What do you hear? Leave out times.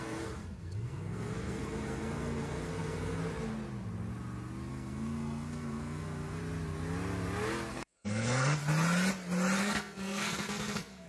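Jeep rock crawler's engine revving hard under load while its tires spin on rock, the pitch dropping and climbing again several times.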